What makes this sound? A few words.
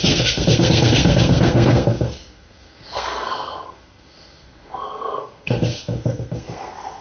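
paintbrush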